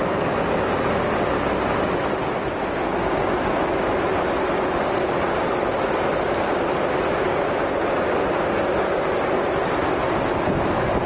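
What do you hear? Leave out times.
Steady rush of airflow and engine noise inside a Boeing 747's cabin in cruise flight.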